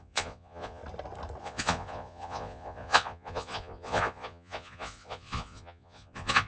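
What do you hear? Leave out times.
Sizzix die-cutting machine in use: the plastic cutting plates clack and tap as they are loaded, cranked through the rollers and taken out again, in a run of irregular sharp clicks.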